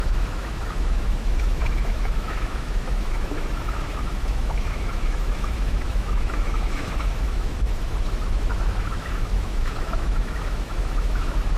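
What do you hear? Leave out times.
Canoe being paddled on a lake.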